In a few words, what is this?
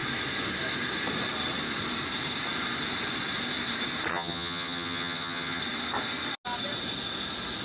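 band saw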